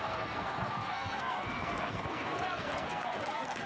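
Stadium crowd of many voices shouting and calling out at once as a football play runs, with one sharp crack near the end.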